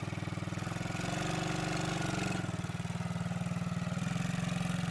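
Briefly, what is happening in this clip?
Engine of a Coolster ATV-3125XR-8U 125cc quad, a single-cylinder four-stroke, running while the quad is ridden.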